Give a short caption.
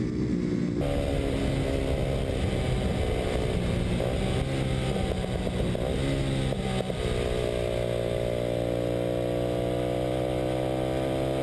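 Kawasaki KLX250SF's single-cylinder four-stroke engine through a Muzzy exhaust, running at a steady cruising note while the bike rides at speed.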